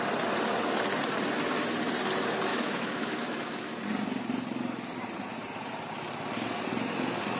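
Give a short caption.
Engine of an off-road vehicle running steadily, a continuous noisy drone.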